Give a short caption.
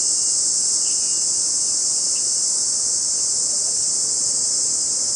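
Steady, loud, high-pitched drone of insects.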